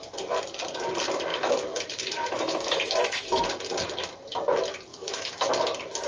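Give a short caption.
Panch phoron seeds, peanuts and dried red chillies sizzling and crackling in hot oil in a nonstick pot, stirred with a wooden spatula.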